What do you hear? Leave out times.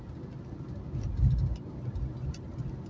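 Car driving along a city road.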